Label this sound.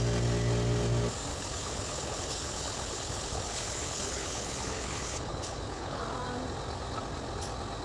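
motor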